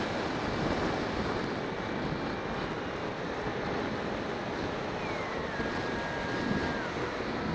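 Wind rushing over the microphone of a keychain camera riding on a Bixler 2 RC plane in flight, with the faint thin whine of its electric motor and propeller. The whine glides down in pitch about four and a half seconds in and drops again near the end.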